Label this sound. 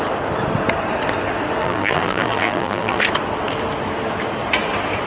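outdoor ambience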